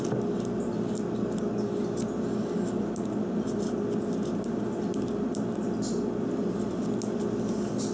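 Hands working a rubber band over a tape-wrapped pack of AA batteries: faint, irregular small clicks and crinkles over a steady low background hum.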